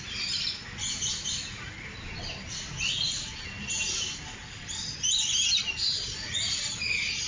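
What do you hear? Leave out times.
Many birds chirping and calling together, a dense overlapping chorus.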